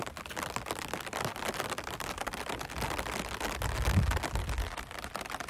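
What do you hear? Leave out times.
Rain falling steadily on an umbrella: a dense spray of many small drop taps. A few low rumbles come and go.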